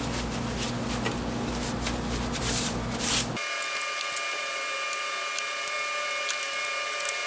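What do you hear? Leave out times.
Abrasive pad scrubbed back and forth over a flat steel spatula blade.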